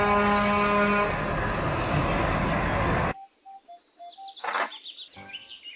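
A truck's air horn sounds one long, steady blast, then a loud rushing vehicle noise, and both cut off suddenly about three seconds in. After that come quieter high chirps and a sharp click of a plastic toy being handled.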